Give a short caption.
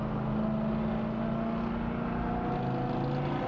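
Engines revving and accelerating hard, heard from inside a car cabin while following a sport motorcycle: repeated rising pulls with steady cruising stretches between them.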